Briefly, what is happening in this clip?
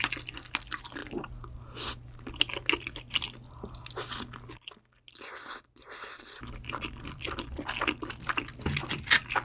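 Close-miked eating sounds: wet chewing and crunchy bites of crispy fried boneless chicken, crackling all through.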